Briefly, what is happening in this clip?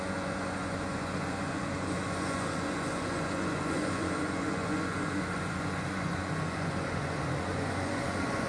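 Komatsu PC210 hydraulic excavator's diesel engine running with a steady drone as the machine digs and scoops earth, with a couple of short knocks.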